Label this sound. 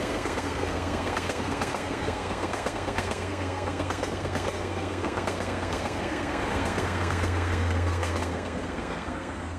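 steam train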